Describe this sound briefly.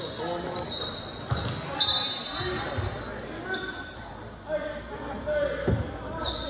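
A basketball bouncing on a hardwood gym floor, with short high squeaks of sneakers and the voices of players and spectators, all echoing in a large gymnasium.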